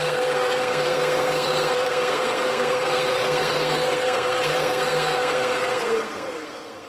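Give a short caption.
Bridgeport milling machine spindle running with a 1/4-inch end mill nibbling a slot into a thin-walled threaded steel tube, a steady hum.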